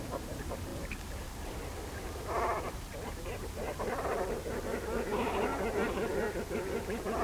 zäckericker loose/oderaue: river bank - the city, the country & me: cormorants
a group of cormorants in the trees of the headland and two bathing swans
the city, the country & me: january 1, 2015
1 January 2015, 16:06